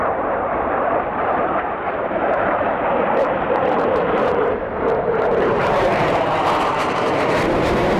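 Jet engine noise from a formation of display jets flying over, a steady rush of sound whose pitch sags slightly around the middle and then rises again.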